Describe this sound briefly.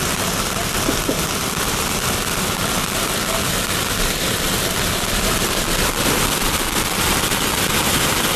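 Spark fountain on an Explode 'Pink Lady' firework toy car burning.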